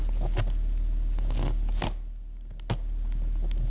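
Hands handling objects close to the microphone: scattered soft rustles and knocks, with a sharp click about two seconds in and another near three seconds. A steady low electrical hum runs underneath.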